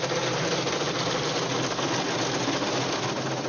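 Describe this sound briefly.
Automatic car wash working over the car, heard from inside the cabin: a loud, steady rush of water drumming on the body and windows over a steady low hum.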